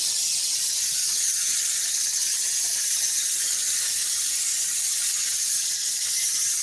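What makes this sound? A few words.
spray can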